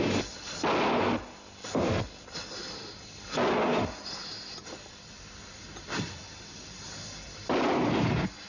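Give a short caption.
Three short steady beeps.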